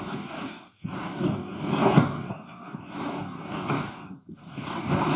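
Rolled canvas swag being hauled out of its fabric carry bag: heavy fabric rustling and sliding in three long bursts, with brief pauses about a second in and again past the middle.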